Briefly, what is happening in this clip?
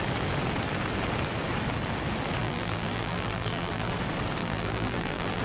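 Steady rain ambience, an even hiss, with a few faint high chirps that glide down.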